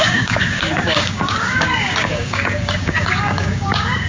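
Running footsteps slapping on asphalt as a runner passes close by, about three steps a second, with faint voices of people further off.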